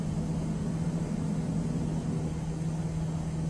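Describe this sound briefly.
A steady low hum over an even hiss.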